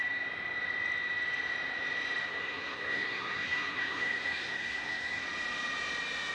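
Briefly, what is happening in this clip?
Lockheed C-5 Galaxy on landing approach passing low overhead.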